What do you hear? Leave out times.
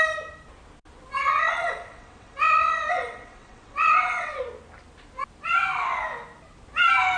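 Male cat's mating calls.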